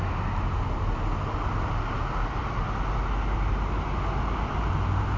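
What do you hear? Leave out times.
Steady street traffic noise, cars passing with a low rumble.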